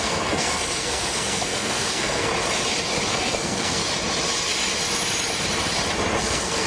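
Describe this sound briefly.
VIA Rail passenger train of stainless-steel Budd cars rolling past on a curve: a steady rumble and rattle of wheels over the track, with a thin squeal from the wheels on the curve.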